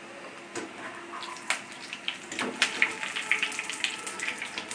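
Potato chops (aloo chop) sizzling in shallow frying oil in a pan as a wire skimmer lifts them out; the oil crackles and pops, more busily from about a second in.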